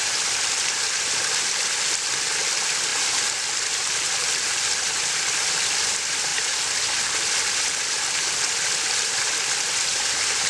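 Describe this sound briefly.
Water spilling over a boulder waterfall feature into a swimming pool: a steady, even rush of falling water.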